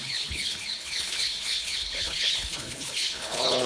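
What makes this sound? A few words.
bird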